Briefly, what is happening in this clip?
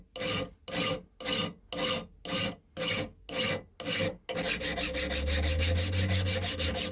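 Hand file scraping along the steel blade of a Morso mitre guillotine.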